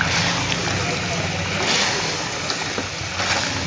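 Chicken pieces cooking in water in a pan on the stove, with a steady hiss over a low hum and a few faint pops.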